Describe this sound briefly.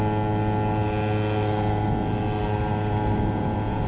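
A 49cc two-stroke mini cross bike engine runs at high revs while the bike is ridden, its pitch holding steady and creeping slowly upward.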